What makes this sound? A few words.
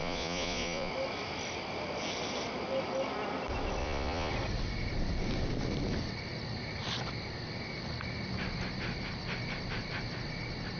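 cricket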